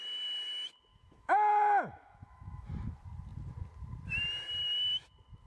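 A whistle blown in two long steady blasts: one at the start lasting about a second, and another about four seconds in that rises slightly in pitch. About one and a half seconds in, between them, comes one short loud call with a clear pitch, the loudest sound here.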